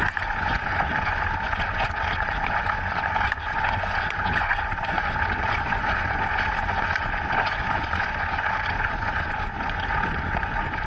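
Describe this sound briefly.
Mountain bike ridden fast down a dirt forest trail, heard from a camera mounted on the bike: steady wind rush over the microphone and tyre noise on the dirt, with frequent small rattles and knocks from the bike over the bumps.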